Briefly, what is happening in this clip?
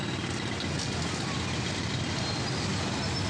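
Steady rumble of road traffic and idling engines.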